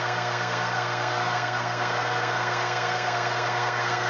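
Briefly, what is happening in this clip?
Precision Matthews PM-1440GT metal lathe running in low range, an even steady hum with a few fixed tones, while a 5/16-36 tap is fed into the spinning brass case.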